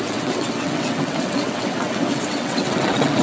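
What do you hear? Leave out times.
Boom-mounted rotary rock-cutting head grinding into rock and soil: a steady heavy grinding rumble with many short irregular knocks of breaking rock.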